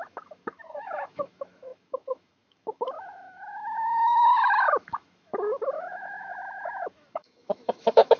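Chickens clucking, with two long drawn-out calls in the middle, the first rising and then cutting off, the loudest sound here. A quick run of clucks follows near the end.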